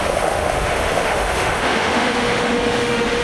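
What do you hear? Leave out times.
Helicopter flying low overhead, a steady, loud rush of engine and rotor noise.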